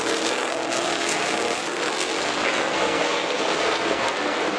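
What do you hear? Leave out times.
Several race car engines running hard through a corner, one after another. Their engine notes overlap in waves that rise and fall in pitch as the cars pass.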